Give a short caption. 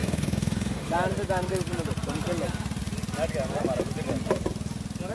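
A steady low engine rumble with a fast, even pulse, like a motor idling, with people talking over it.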